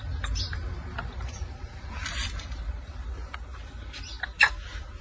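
Scattered short, high animal squeaks and chirps over a steady low rumble, with a brief hiss about two seconds in.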